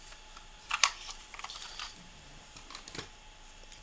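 Plastic cassette cases being handled: a few light clicks and taps, the sharpest about a second in.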